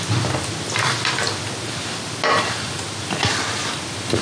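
Raw potato sticks being pushed off a ceramic plate into a glass bowl of water, giving about five light, scattered clicks and knocks, the sharpest about two and a half seconds in.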